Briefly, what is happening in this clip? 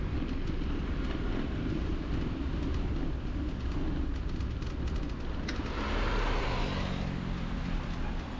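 Steady rumble of wind and road noise on an action camera's microphone while riding a bicycle.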